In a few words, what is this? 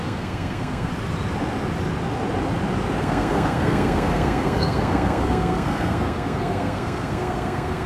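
road traffic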